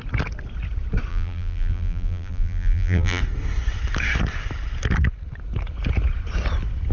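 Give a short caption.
Sea water sloshing and slapping against a camera floating at the surface, with a steady low rumble and several sudden splashes as small waves wash over it.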